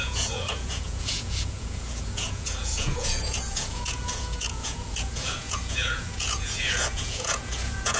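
A felt-tip permanent marker drawing zigzags on a sheet of paper on a wooden table, making a run of short, quick scratches and taps as the tip changes direction. Faint television voices and a low hum sit underneath.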